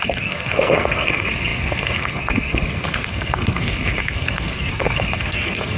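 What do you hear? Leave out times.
Hot oil bubbling and sizzling in a cast-iron pot as pieces of rainbow trout deep-fry over a campfire, with scattered sharp pops.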